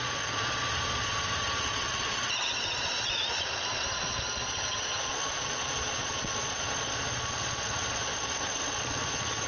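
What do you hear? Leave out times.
A Champion step bit, driven by a cordless drill, squealing loudly and steadily as it cuts into stainless steel sheet with cutting fluid.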